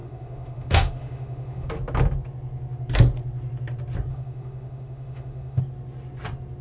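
Cabin closet doors being opened and closed by hand: a handful of sharp knocks and latch clicks, spaced irregularly, over a steady low hum.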